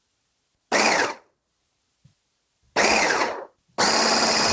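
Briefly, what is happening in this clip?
Wire whisk clicking lightly against a glass bowl of pancake batter.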